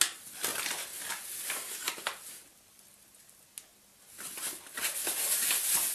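Metal spoon scooping flour and scraping and clicking against a glass mixing bowl, in two bouts with a single click between them. The second bout is a longer, denser rustle, a plastic bag being handled.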